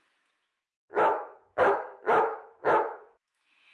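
A dog barking four times in quick succession, starting about a second in.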